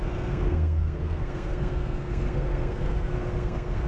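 Camper van running down the highway, heard from inside the cab: a steady low engine and road rumble with a constant drone.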